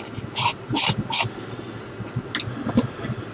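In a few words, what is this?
sanding stick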